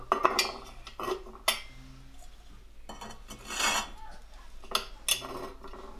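Enamelware set down on the iron top of a wood-burning kitchen stove: a bowl and an enamel milk can clattering and knocking against the stove plate several times, with a longer clatter about halfway.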